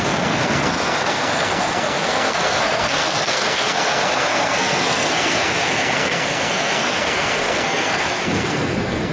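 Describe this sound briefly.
Small mountain creek rushing steadily over rocks and little cascades, with a few sharp clicks now and then.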